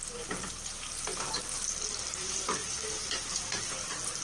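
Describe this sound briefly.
Sliced onions and green chillies sizzling in oil in an aluminium pressure cooker as they are sautéed toward brown, stirred with a wooden spatula that scrapes and taps against the pot now and then.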